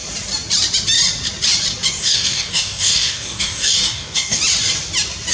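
A rapid series of shrill, high-pitched squawking animal calls, several a second, some with short falling notes.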